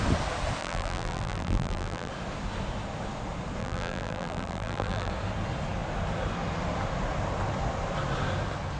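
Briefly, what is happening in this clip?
Buffet restaurant hubbub.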